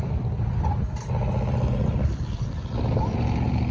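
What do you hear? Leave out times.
Classic American cars driving slowly past one after another, their loud exhausts giving a deep, steady engine rumble.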